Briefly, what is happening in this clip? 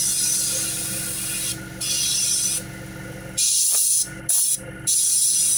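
Airbrush spraying paint.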